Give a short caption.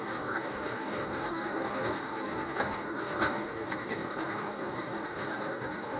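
Tissue dampened with alcohol rubbing along fiberglass rocket fin fillets, cleaning away stray adhesive.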